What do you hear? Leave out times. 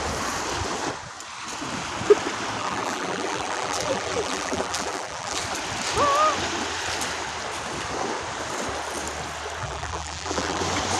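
Small waves washing in and draining back over a pebble beach, rising and falling in swells, with wind on the microphone.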